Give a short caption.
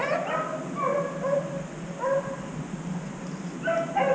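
A pack of beagles baying as they run a cottontail rabbit's track, the sign that they are on the scent.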